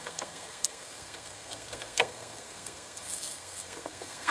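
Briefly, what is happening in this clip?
Scattered light clicks and taps of a crescent wrench on a metal A/C line fitting, as the wrench is set on the bolt and worked.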